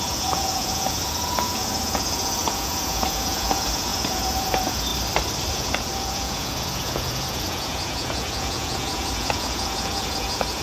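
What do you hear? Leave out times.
Insects calling in a steady, high, even chorus.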